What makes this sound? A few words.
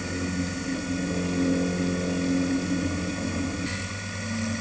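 milling machine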